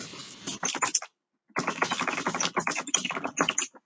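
Typing on a computer keyboard: rapid key clicks in two runs, with a short pause about one and a half seconds in.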